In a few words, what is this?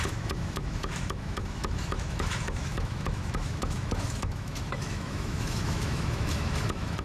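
cleaver chopping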